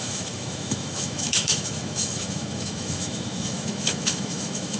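A few faint clicks from a plastic DVD case being handled, the sharpest about one and a half seconds in and two softer ones near the end.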